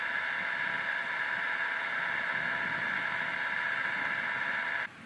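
Steady whine of jet turbine engines, many even tones over a rushing hiss. It cuts off suddenly about four and a half seconds in, leaving a quieter hiss.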